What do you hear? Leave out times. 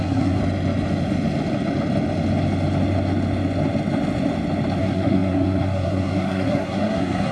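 Kubota combine harvester's diesel engine and machinery running steadily.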